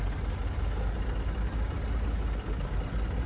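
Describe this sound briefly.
Heavy diesel engines of earth-moving and farm machinery running, with a steady low rumble.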